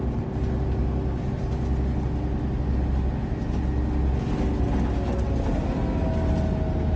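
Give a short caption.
Scania OmniCity city bus's diesel engine and drivetrain heard from inside the passenger cabin while driving. The engine note rises and shifts pitch as the bus pulls.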